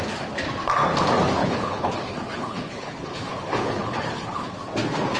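Bowling ball rolling down a wooden lane and crashing into the pins about half a second in, followed by the pins clattering, over the steady rumble of balls and pinsetters on other lanes.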